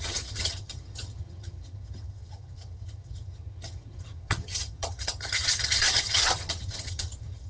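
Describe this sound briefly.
Plastic trading-card pack wrapper crinkling in two spells as it is torn open and handled, with a few light knocks of cards against the table.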